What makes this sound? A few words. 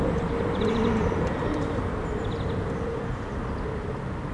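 pigeon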